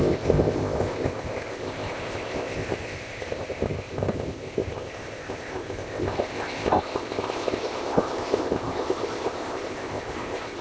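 Small waves washing onto a sandy shore, with wind buffeting the microphone in irregular low gusts.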